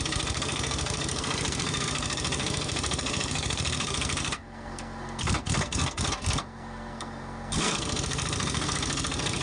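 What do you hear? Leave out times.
Air impact driver hammering a self-tapping bolt into a drilled hole in a steel vehicle frame, cutting its threads.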